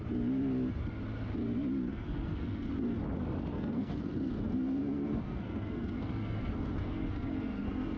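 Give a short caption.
2018 Husqvarna TX300 two-stroke dirt bike engine with a Keihin carburettor, revving up and down over and over as it is ridden hard over a rocky trail.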